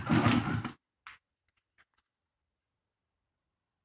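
A noisy rustle of about a second, most likely the phone being handled as it is moved, then a short knock and two faint clicks, then silence.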